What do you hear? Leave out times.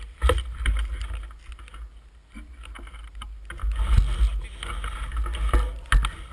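Uneven low rumble and knocks on a mountain biker's camera microphone as the bike stops and moves off.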